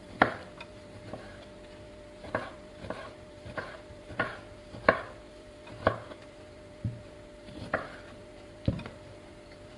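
Chef's knife slicing tomatoes on a wooden cutting board: about a dozen faint, irregularly spaced knocks of the blade reaching the board, which stop near the end.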